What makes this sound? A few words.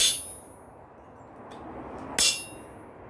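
hammer on anvil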